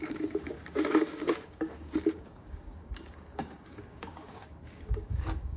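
Light patter and clicking of fried, cooled chiles de árbol being tipped into a blender jar, in a run of short irregular strokes, with a dull low knock about four and a half seconds in.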